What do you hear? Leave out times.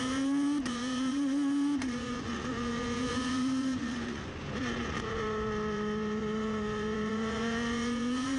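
Ligier JS53 Evo3 race car's engine heard from the cockpit, pulling hard through the gears: its pitch climbs and drops suddenly at each quick upshift.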